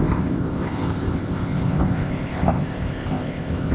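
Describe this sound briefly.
Coupled steam locomotives OKz32-2 and 477-013 rolling slowly away on the track: a low rumble with a few faint knocks, mixed with wind buffeting the microphone.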